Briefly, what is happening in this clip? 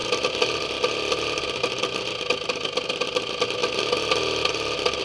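200cc inline-twin Husqvarna engine running steadily on a test stand and spinning a propeller.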